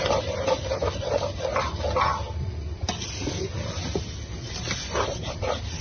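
Wooden spoon stirring fried rice vermicelli and sugar in a metal pan: repeated dry rustling and scraping strokes, with a sharp click about three seconds in.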